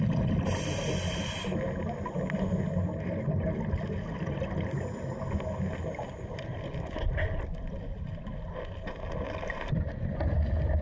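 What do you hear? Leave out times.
Scuba diver breathing on a regulator underwater: a low steady rumble.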